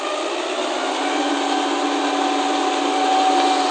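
Farm tractor's diesel engine running hard as it drives its cage wheels through deep mud and water, the pitch rising a little about a second in and then holding steady while it grows louder.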